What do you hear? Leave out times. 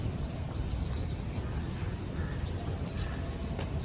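Steady outdoor background noise, mostly a low rumble.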